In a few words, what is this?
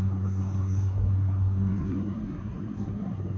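rumble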